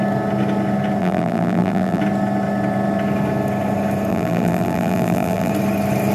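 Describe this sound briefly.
Electric motor of a metalworking machine tool running with a steady hum.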